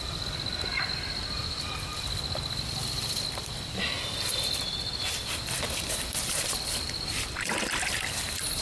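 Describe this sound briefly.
Water sloshing and splashing.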